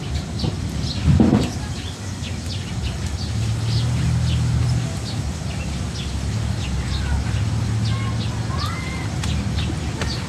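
Small birds chirping in short, high calls throughout, with a few short gliding calls near the end. A double knock sounds about a second in, and a low steady hum runs through the middle.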